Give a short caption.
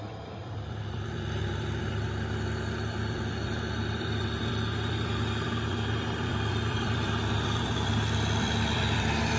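Kubota M6040SU tractor's four-cylinder diesel engine running under load while working a rotary tiller through wet mud.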